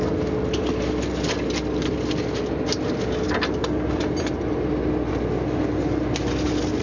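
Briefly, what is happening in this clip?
Steady drone of a steel commercial fishing boat's engine, with many scattered clicks and knocks over it.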